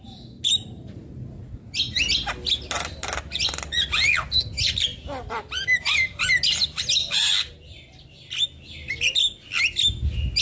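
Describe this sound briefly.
Javan myna singing: long bouts of fast, harsh clicking chatter mixed with squawks and whistled notes, broken by a few short pauses.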